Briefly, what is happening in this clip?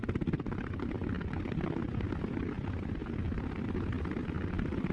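Helicopter in flight: a steady, fast rotor chop.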